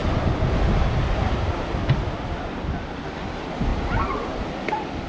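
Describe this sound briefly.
Wind buffeting the microphone over a steady rushing noise.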